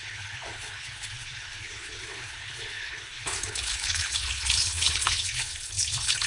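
A quiet frying sizzle from a pan of minced beef and onions. A little under three and a half seconds in, a stream of liquid is poured from a glass jug into the pan, a louder splashing rush that lasts about three and a half seconds and dies away near the end.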